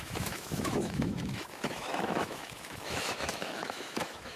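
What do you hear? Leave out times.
Irregular crunching and scraping of snow with sharp clicks, as a climber on a rope is hauled up and scrambles over the snowy lip of a crevasse.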